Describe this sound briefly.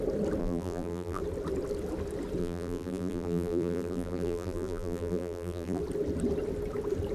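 Steady bubbling and gurgling of water from an aquarium's air-driven sponge filter.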